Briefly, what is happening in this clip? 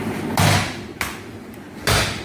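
Kitchen wall cupboard doors being shut.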